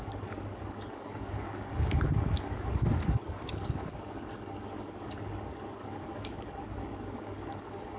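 Close-miked eating sounds of rice and chicken curry eaten by hand: chewing, with small wet mouth clicks. There is a louder, low, muffled stretch of chewing about one and a half to three seconds in, over a steady faint hum.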